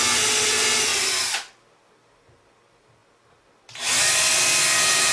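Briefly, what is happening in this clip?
Power drill boring a pilot hole into hard oak for a hinge screw, running steadily in two runs.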